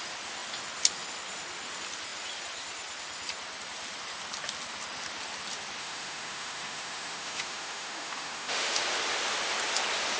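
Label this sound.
insects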